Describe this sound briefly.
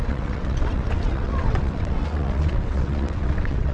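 Footsteps of someone walking on stone paving, over a steady low rumble on the microphone, with passers-by talking indistinctly in the background.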